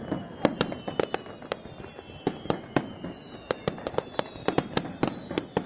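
Aerial fireworks display in a rapid, irregular barrage of sharp bangs, several a second, as many shells burst at once.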